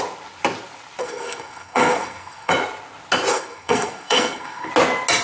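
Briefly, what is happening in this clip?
Metal spatula knocking and scraping against an aluminium kadhai while stirring sliced okra.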